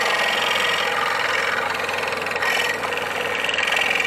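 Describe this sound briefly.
Makita scroll saw running and cutting wood, its blade stroking up and down in a steady loud chatter as the piece is fed and turned.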